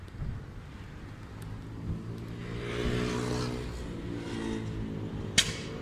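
A car passing by. Its engine and tyre noise swell to a peak about halfway through and then fade, with one sharp click near the end.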